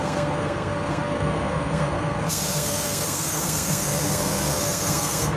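Compressed-air paint spray gun hissing as it sprays white paint onto a masked car bumper, over a steady rush of air. The high hiss stops for about three seconds shortly after the start and again briefly near the end.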